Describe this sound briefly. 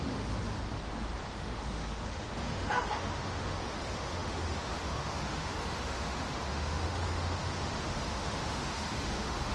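Steady rain falling on trees and a street.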